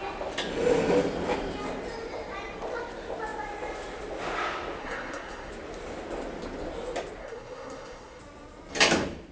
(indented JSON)
{
  "title": "Wittenau, S-Bahn - Aufzug / elevator",
  "date": "2009-03-18 19:20:00",
  "description": "18.03.2009 19:20 elevator, train arriving, footsteps",
  "latitude": "52.60",
  "longitude": "13.34",
  "altitude": "47",
  "timezone": "Europe/Berlin"
}